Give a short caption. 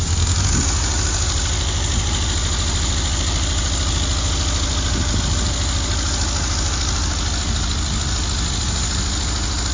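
Genie articulating boom lift's engine running steadily while the boom raises the basket.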